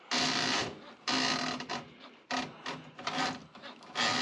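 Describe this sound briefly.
Drum drain-cleaning machine spinning its cable into a sink drain, first in short, irregular bursts with pauses between them.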